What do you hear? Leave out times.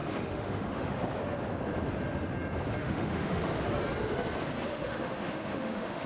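Norfolk Southern double-stack intermodal freight train rolling past, with a steady rumble and clatter of wheels over the rail.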